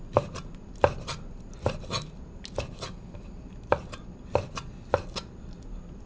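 Meat cleaver chopping raw chicken thigh into small chunks on a wooden cutting board: sharp knocks of the blade hitting the wood, about two a second and unevenly spaced.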